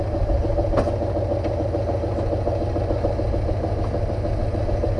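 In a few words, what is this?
truck engine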